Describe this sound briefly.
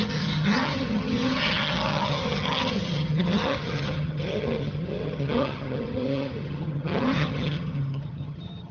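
Dirt bike engine revving.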